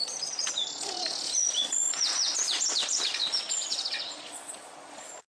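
Woodland songbirds singing, high chirps and whistles with a rapid series of falling notes about two seconds in. The sound cuts off suddenly near the end.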